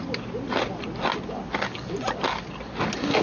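Chewing a Daim bar: the hard almond-caramel centre cracks between the teeth in scattered, crisp crunches.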